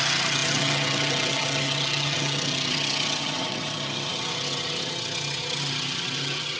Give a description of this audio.
traktor beim furchenziehen, mittags im frühjahr 07, project: :resonanzen - neanderland - soundmap nrw: social ambiences/ listen to the people - in & outdoor nearfield recordings, listen to the people